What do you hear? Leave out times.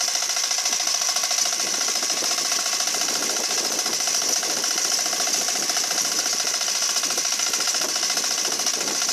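Small engine of a walk-behind power tiller running steadily under load while its rotary tines churn through grassy soil.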